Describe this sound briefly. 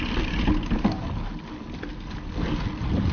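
Mountain bike riding along a dirt trail: a steady rumble of tyres and wind buffeting the microphone, with scattered knocks and rattles from the bike.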